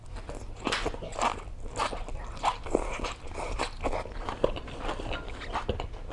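Close-up sounds of a person chewing a mouthful of rice and stir-fried green beans: many short wet clicks and smacks of the mouth, irregular and continuous.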